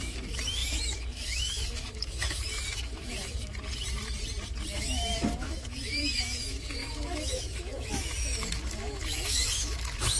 Sound effects > Other mechanisms, engines, machines
ROBTMvmt-Samsung Galaxy Smartphone, CU Robot Dog Movements Nicholas Judy TDC
Robot dog movements. Recorded at Goodwill. Some faint children's voices in background.
Phone-recording, dog, movement, robot